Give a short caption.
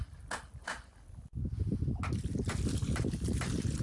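Water being poured from a cup and trickling onto soil, with drips, as seedlings are watered by hand.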